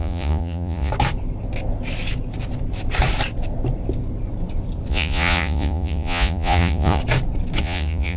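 Soft, irregular scraping and tearing as a knife cuts and pulls the flesh and guts of a hedgehog fish away from its skin on a cutting board, with one dull knock about two-thirds of the way through.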